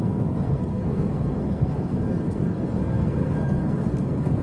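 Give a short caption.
Airbus A319 twin jet engines at take-off power, heard from inside the cabin: a loud, steady rush with faint whining tones over it, through the take-off roll and the climb after lift-off.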